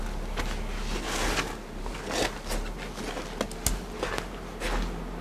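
Footsteps on snow, a series of short, uneven steps.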